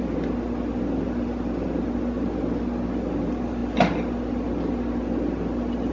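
Steady electrical hum of a kitchen appliance, with a single short clink of a metal spoon against the food or bowl about four seconds in.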